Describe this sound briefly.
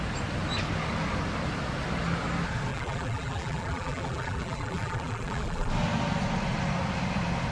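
Road traffic driving past.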